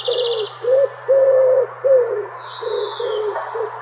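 A bird calling in a quick series of short, low hooting notes, about two to three a second. A brief high trill comes at the start and a high falling whistle near the middle. The hoots stop shortly before the end.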